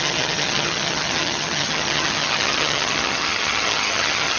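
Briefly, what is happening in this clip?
Steady loud rush of a waterfall and of a shallow stream running over rocks below it, a constant roar of water with no breaks.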